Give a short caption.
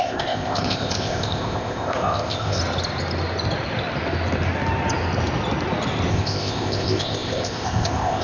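Indoor basketball game sounds in a large, echoing gym: the ball bouncing on the court.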